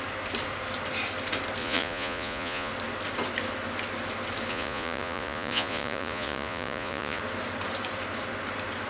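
Deep-fried tofu and chopped leeks sizzling steadily in a frying pan while being stirred with cooking chopsticks, with scattered sharp clicks of the chopsticks against the pan.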